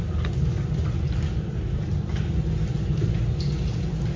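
Steady low mechanical hum, with a few faint clicks from puppies at metal food bowls on a tiled floor.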